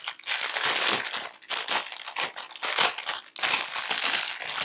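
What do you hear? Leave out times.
Clear plastic packaging bag of a diamond painting coaster kit crinkling in quick, uneven flurries as hands turn it over and squeeze it.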